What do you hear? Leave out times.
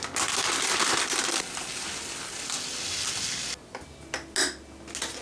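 Jasmine rice and other dry grains poured from packets into glass storage jars, a rushing hiss of grains sliding onto glass that comes and goes.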